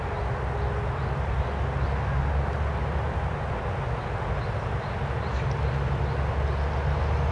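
Outdoor park ambience: a steady low rumble, with faint short high chirps scattered through.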